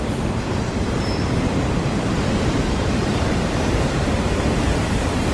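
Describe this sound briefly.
Freight train of autorack cars rolling past, a steady low rumble of steel wheels on the rails.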